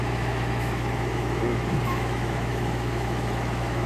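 Scania truck's diesel engine running at idle while the truck creeps along maneuvering: a steady low drone.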